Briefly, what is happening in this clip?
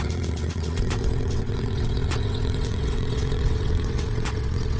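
A motorcycle engine in a homemade go-kart starts on its electric starter and catches at once.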